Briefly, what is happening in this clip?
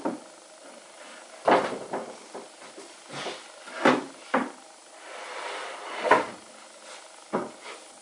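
Chestnut boards being shifted and set down on a workbench: a string of irregular wooden knocks and clunks, with a few sliding scrapes of wood across the table.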